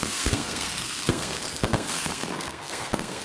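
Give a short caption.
Dense fireworks: a continuous crackle of bangs and pops from firecrackers and bursting aerial shells.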